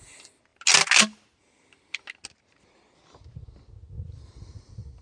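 Mossberg 590 Cruiser pump-action shotgun being racked: two sharp metallic clacks about a quarter second apart as the slide goes back and forward to chamber a shell, followed about a second later by a few faint clicks.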